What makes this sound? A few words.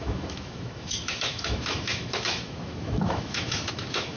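office machine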